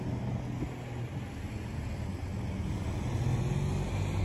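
Diesel locomotive engine running out of sight, a steady low drone that grows slightly louder near the end.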